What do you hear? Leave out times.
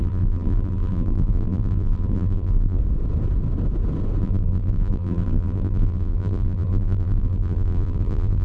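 Outrigger fishing boat's engine running steadily: a loud, even low rumble with a thin steady whine on top.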